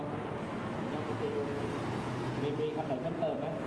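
A voice talking through a microphone and loudspeakers over a steady background hubbub of a crowded hall, in short phrases about one and a half seconds in and again near the end.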